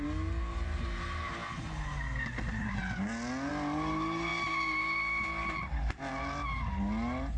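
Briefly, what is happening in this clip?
Drift car's engine revving hard, rising and falling in pitch again and again as the car slides, with tyres skidding.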